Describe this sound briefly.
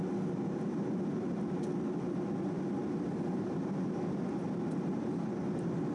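Steady cabin noise of an Airbus A340-600 airliner in flight: an even, unbroken roar of engines and airflow, heaviest in the low-mid range.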